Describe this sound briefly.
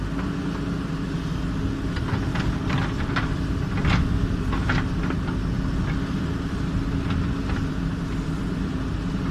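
JCB backhoe loader's diesel engine running steadily as the backhoe arm digs.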